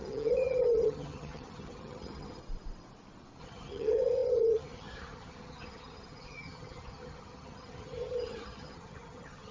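Bleeding-heart dove calling: three single low coos about four seconds apart, each rising then falling in pitch, the third one softer. Faint chirping and a thin high tone sound on and off behind them.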